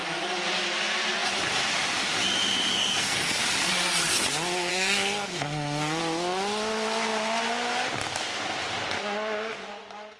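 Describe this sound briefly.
Race car engine at high revs, its pitch climbing and dropping again and again through gear changes and lifts off the throttle.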